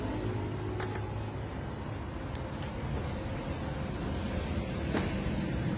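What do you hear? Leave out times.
Motor-vehicle engines from street traffic running steadily, their pitch rising and falling as they rev, with a few scattered clicks.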